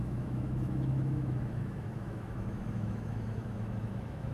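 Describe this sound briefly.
An engine running with a steady hum.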